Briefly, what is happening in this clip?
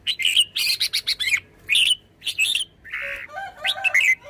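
Red-whiskered bulbul calling.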